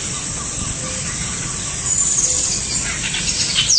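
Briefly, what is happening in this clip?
Outdoor nature ambience: birds chirping.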